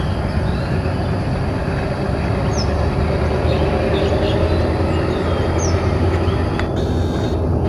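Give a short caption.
Steady low rumble of a diesel-hauled passenger train running away along the track.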